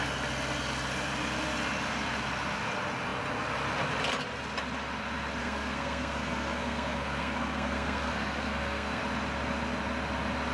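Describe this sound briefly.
Caterpillar 312 hydraulic excavator working: its diesel engine runs steadily under load, with a pitched hydraulic whine that bends up and down as the boom and arm move. A few sharp clanks from the bucket and linkage come through.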